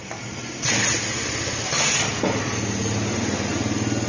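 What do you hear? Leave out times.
Semi-automatic pneumatic piston filling machine cycling. It makes sharp bursts of compressed air from its air valves.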